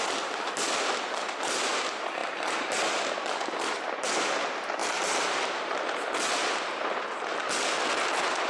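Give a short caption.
Many fireworks and firecrackers going off at once: rockets and aerial bursts in a dense, continuous crackle of loud bangs and pops with no pause.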